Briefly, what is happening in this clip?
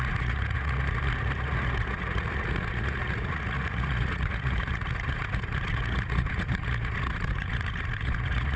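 Dual-sport motorcycle engine running under way, its pitch shifting up and down with the throttle, over a steady rush of wind and road noise.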